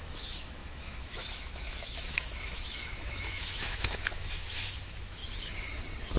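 Outdoor ambience: short high chirping calls repeat roughly once a second over a low rumble, with a few faint clicks. A sharp knock just before the end is the loudest sound.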